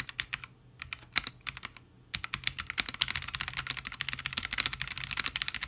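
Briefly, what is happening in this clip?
Typing on a GamaKay K61 Pro 61-key gasket-mount mechanical keyboard with Gateron Yellow linear switches: fast runs of key clacks in bursts, broken by short pauses.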